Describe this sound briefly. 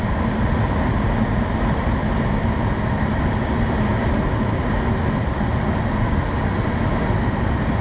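Steady rush of air streaming over the canopy of an IS-28B2 two-seat glider in flight, heard from inside the cockpit.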